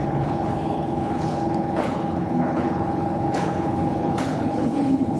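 A steady mechanical hum with two fixed tones, with a few light clicks and knocks scattered through it.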